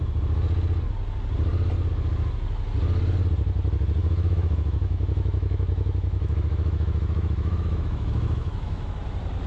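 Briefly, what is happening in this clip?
Honda NC750X's parallel-twin engine ticking over steadily.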